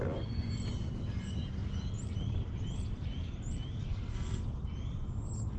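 Small birds chirping, a quick run of short rising chirps several times a second, over a steady low background rumble.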